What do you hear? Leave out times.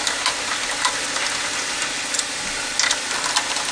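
Light, scattered clicks and scrapes of a hand screwdriver backing out the Honda Del Sol's door latch screws.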